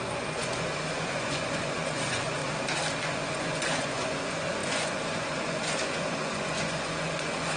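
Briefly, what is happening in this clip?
Coal forge blower running steadily, driving air into the fire.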